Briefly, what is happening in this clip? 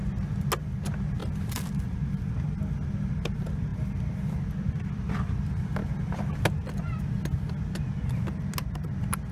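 Steady low rumble of an airliner cabin inside a Boeing 787-9, with scattered sharp clicks and knocks of things being handled close by.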